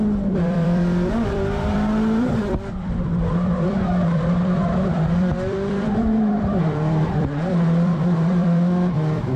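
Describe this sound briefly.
Drift car's engine held high in the revs, its pitch bobbing up and down continuously with the throttle and dipping sharply a few times, with tyres squealing under wheelspin through the drift.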